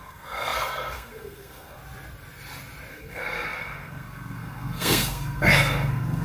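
A man breathing heavily through his nose, with two loud sniffs or snorts about four and a half and five and a half seconds in, then a low closed-mouth hum of voice near the end.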